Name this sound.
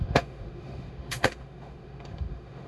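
die-cutting machine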